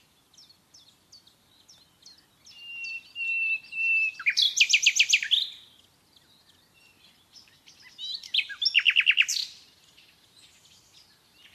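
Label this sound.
bird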